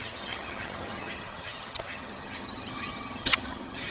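Outdoor ambience with birds calling and chirping: a short high chirp repeats about every two seconds over fainter chirps. A few sharp clicks stand out, the loudest a little past the middle.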